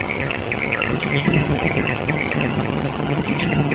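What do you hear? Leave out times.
Small birds chirping, short clusters of quick high notes repeating again and again.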